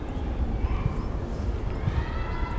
Soundscapes > Nature
20250312 Collserola Goldfinch
Collserola, Goldfinch, Nature